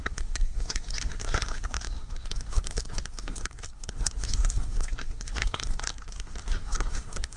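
Rabbit chewing and biting mango, close-miked: a rapid, continuous run of small crunching clicks.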